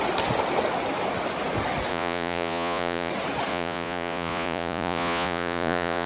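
Fast-flowing floodwater in a swollen creek, rushing and churning steadily.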